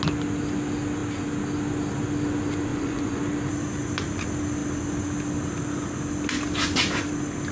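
A few sharp metallic clicks and clinks of hand tools on the motorcycle's fittings, the loudest about six and a half seconds in and followed by a short run of clinks, as the breather hose is worked off the clutch casing. Under them runs a steady high-pitched hiss with a low hum.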